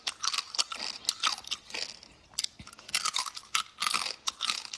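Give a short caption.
A person eating: crisp crunching bites and chewing one after another, close to the microphone, of pickled food taken from a jar of brine.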